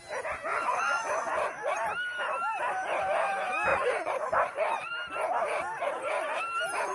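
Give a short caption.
A team of harnessed sled huskies barking together, many short rising-and-falling calls overlapping without a break. The dogs are impatient to run while the sled is held stopped.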